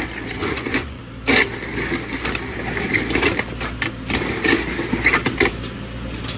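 Excavator engine running steadily while its auger attachment drills into rocky ground, with irregular knocks and rattling as the bit hits rock.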